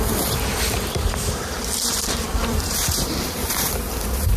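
Honeybees buzzing steadily around open hives, with a few brief rustles and a low thump near the end.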